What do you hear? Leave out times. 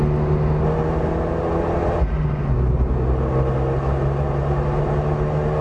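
Renault Mégane RS's 2.0-litre turbocharged four-cylinder heard from inside the cabin, pulling hard at track speed.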